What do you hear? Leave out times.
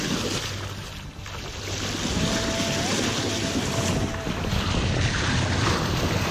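Water rushing and splashing along a sailboat's hull as the boat sails under way, with wind buffeting the microphone.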